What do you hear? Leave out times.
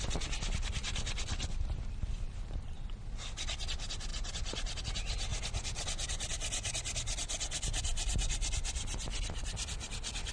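Hand-drill friction fire: a goldenrod spindle spun between the palms grinds in a wooden hearth board, making a steady dry rubbing.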